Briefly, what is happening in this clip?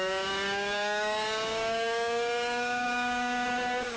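Derbi Euro 3 two-stroke motorcycle engine on a power dyno.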